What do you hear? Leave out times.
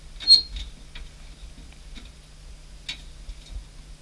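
Irregular light clicks and taps.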